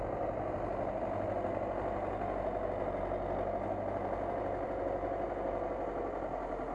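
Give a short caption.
MTZ Belarus tractor's diesel engine running steadily as the tractor churns through deep mud.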